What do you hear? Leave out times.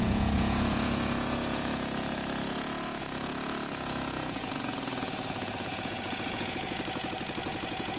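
Kolm EZ65 model-aircraft engine with propeller running on a test stand on its first run. It runs steadily at speed.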